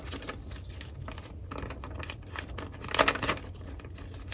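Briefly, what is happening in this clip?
Origami paper rustling and crinkling in the hands as it is folded and creased, in irregular bursts with a few sharp ticks.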